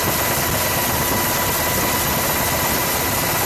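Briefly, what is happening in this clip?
Steady engine drone with a constant high whine.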